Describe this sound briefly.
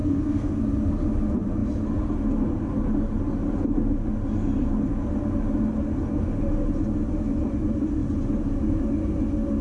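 Running noise of a JR East E257 series limited-express train at speed, heard inside the passenger car: a steady rumble of wheels on rail.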